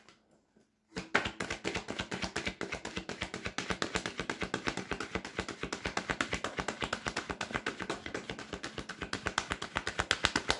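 A deck of tarot cards shuffled by hand: a rapid, even run of small card clicks and flicks, about ten a second, starting about a second in.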